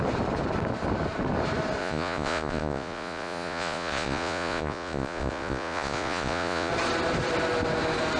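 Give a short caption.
Beovoz electric commuter train heard from on board, running over the rails: wheels clacking irregularly over rail joints and points above a steady rumble, with a faint high tone that slowly falls in pitch.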